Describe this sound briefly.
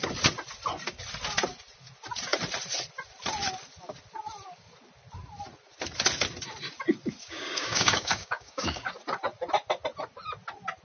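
Roosters fighting: repeated flurries of wing flapping and bodies striking, with short low clucking calls between them.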